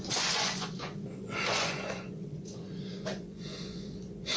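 Grey plastic model-kit sprues clattering as they are handled and set down, with a sharp clatter about half a second in and softer ones later.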